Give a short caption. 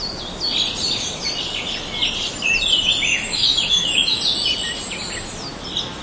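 A chorus of songbirds chirping and twittering.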